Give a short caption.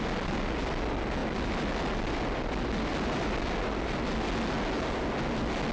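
R142 subway cars running past the platform as the train pulls out of the station: a loud, steady rush of steel wheels on rail that nearly overloads the microphone.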